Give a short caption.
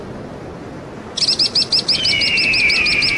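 Eagle calls repeating in a loop.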